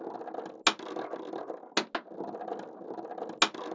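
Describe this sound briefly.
Small magnetic balls rattling and rolling against each other in a continuous fine clatter, with several sharp clicks as balls snap together.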